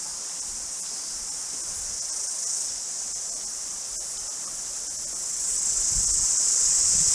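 A steady, high-pitched chorus of cicadas singing in the bush. Low wind rumble on the microphone builds near the end.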